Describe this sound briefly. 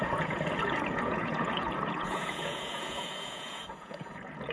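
Scuba regulator breathing heard underwater: exhaled bubbles rushing and gurgling.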